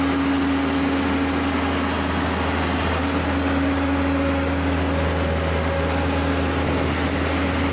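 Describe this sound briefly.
Towable air compressor's diesel engine running steadily at a constant speed: a deep, even hum with a few fixed tones above it, unchanging in loudness.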